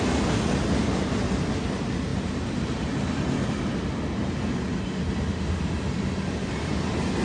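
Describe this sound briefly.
Freight train boxcars rolling past close by, giving a steady heavy rumble of steel wheels on rail.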